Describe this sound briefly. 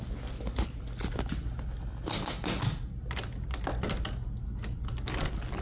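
Irregular light clicks and knocks from a person walking to a door and handling things.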